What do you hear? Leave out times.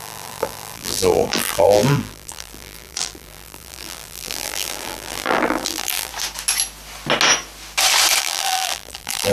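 Drill boring a hole through an MDF board with a spiral wood bit. It revs in short bursts.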